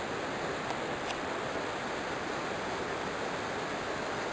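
Steady rushing of running water, with a faint click about a second in.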